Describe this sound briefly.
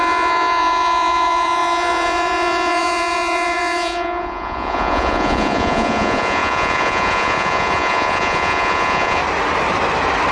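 Electric locomotive's air horn sounding long chords of several notes at once, sounded repeatedly with short breaks and changes of pitch.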